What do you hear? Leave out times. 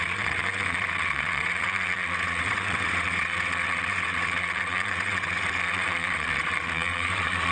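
Homemade quadcopter's brushless motors and propellers buzzing steadily, heard close up from a camera mounted on one of its arms, with small shifts in pitch as the throttle changes.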